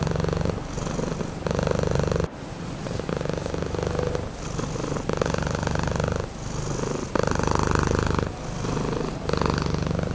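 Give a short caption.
Domestic cat purring.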